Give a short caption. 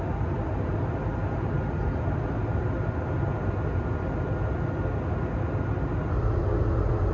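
Steady cabin noise of an Airbus A220-300 in cruise, a continuous engine and airflow rumble.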